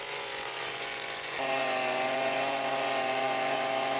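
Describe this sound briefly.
Takyo TK-2P earth auger's 52 cc single-cylinder two-stroke engine running under load as a 15 cm bit bores into hard, stony ground, its pitch wavering as the bit bites.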